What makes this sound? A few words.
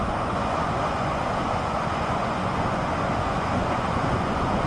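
fountain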